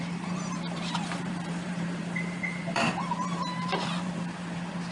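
Kitchen knife knocking against the countertop as it cuts through rolled dough: one sharp clack about three seconds in and a lighter one about a second later, over a steady low hum.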